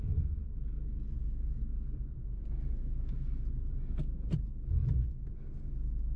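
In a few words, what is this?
car engine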